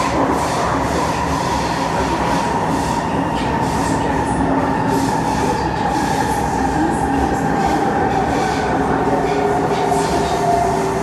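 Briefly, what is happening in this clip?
Kawasaki C151 metro train running through a tunnel, heard from inside the car: a steady loud rumble of wheels on rail with a whine that slowly drops in pitch.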